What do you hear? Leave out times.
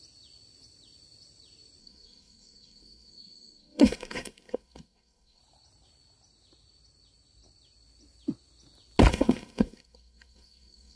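Sharp chopping strikes on wood.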